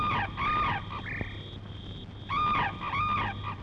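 Film soundtrack: four short pitched calls that rise and fall in pitch, coming in two pairs, over a faint, broken steady high tone.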